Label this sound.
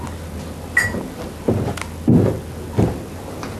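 knocks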